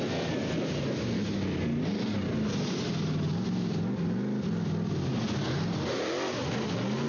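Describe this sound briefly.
A rock bouncer buggy's engine revving hard as it climbs a steep dirt hill.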